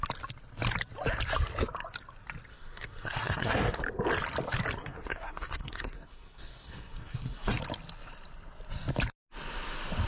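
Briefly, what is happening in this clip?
Sea water splashing, sloshing and gurgling around a camera that dips in and out of the surface in choppy swell. It comes as an irregular run of short splashes and bubbling, with no steady rhythm.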